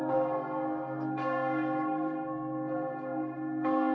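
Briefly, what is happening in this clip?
Two bronze church bells swinging and ringing together, heard close up in the belfry: a 1,985 kg Paccard bell of 1885 sounding C and a 1,140 kg Wauthy bell of 1922 sounding E-flat.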